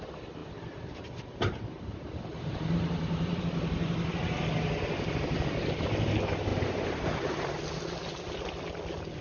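Boat engine running under power as the boat backs off a submerged trailer, with propeller wash churning the water. It starts about two and a half seconds in, is loudest midway, and eases off as the boat pulls away. A single sharp knock comes about one and a half seconds in.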